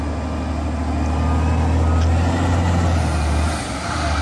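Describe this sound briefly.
Diesel engine of an automated side-loader garbage truck running and revving as it drives up, its pitch rising and falling.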